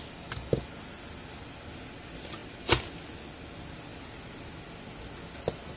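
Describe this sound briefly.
Small tools and parts being handled and set down on a wooden workbench: a handful of short, sharp clicks and knocks.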